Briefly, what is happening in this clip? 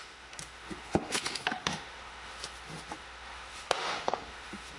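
Claw hammer striking a screwdriver driven like a chisel into nailed wood in a wall frame, breaking the pieces loose: sharp knocks in irregular bursts, several quick strikes at a time with short pauses between.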